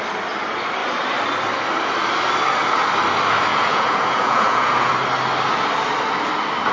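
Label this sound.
bus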